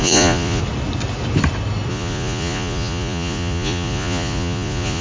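Tableware clinking during a meal: one sharp clink of a glass or fork against a plate just after the start, then a few faint, irregular clicks of cutlery.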